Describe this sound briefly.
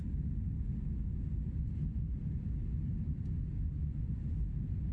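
Steady, loud low rumble of jet engines and airflow inside the cabin of an Airbus A320-family airliner in flight.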